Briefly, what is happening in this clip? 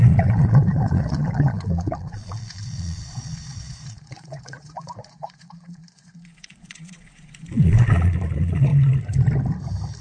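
A scuba diver breathing underwater through a regulator.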